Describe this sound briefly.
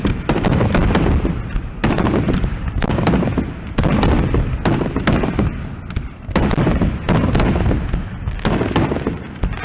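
Aerial fireworks shells bursting in a rapid, loud barrage of booms.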